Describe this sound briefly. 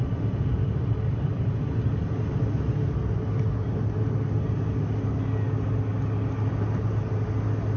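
Regional jet's engines at takeoff thrust, heard inside the passenger cabin: a loud, steady drone with a deep hum, running on unchanged through liftoff and the first climb.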